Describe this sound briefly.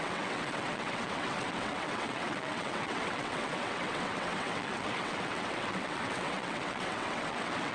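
Steady rain falling, an even hiss that holds constant with no let-up or separate drops standing out.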